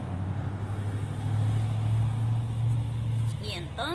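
A road vehicle going by, its low engine hum swelling about a second in and fading near the end, over a steady rush of traffic noise.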